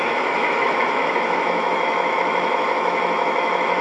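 Class 41 (D600) model diesel locomotive's DCC sound decoder playing a steady engine idle through a small speaker; the sound file is built from a German locomotive with the same engine.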